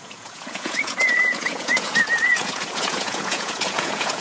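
A mass of fish thrashing and slurping at the water surface, a busy patter of small splashes that picks up just under a second in. Over it a bird chirps a short, wavering phrase of several notes.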